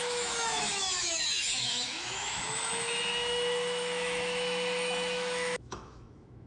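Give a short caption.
Handheld rotary tool spinning an abrasive cut-off disc against thin sheet metal.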